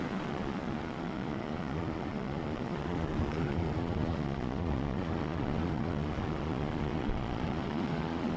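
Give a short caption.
Ocean waves breaking and washing up on the beach, a steady rushing, with wind buffeting the microphone now and then.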